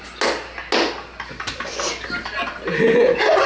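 A few short, sharp bursts of sound, then several young men laughing, the laughter building about two and a half seconds in.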